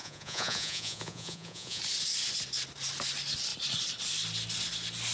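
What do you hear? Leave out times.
Sheets of thick patterned scrapbook cardstock handled close to the microphone: crisp rustling, sliding and flexing. There are a few sharp snaps of the card.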